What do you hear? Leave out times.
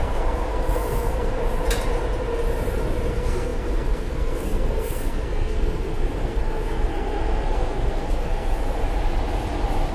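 Metro train running, heard from inside the carriage.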